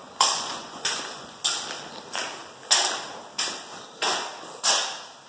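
Steady walking footsteps on a bare concrete floor, about nine steps at roughly three every two seconds, each step ringing briefly in an empty drywalled room.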